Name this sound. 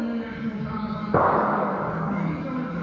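cricket ball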